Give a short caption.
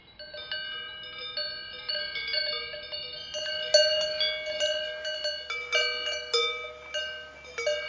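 Cowbells on grazing cows clanking irregularly, several bells at different pitches striking and ringing over one another.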